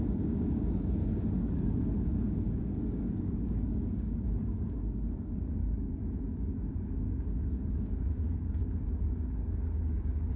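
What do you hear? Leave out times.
Cabin noise of a Boeing 737 slowing on the runway after touchdown, with its spoilers raised: a loud, steady rumble of engines and wheels on the runway.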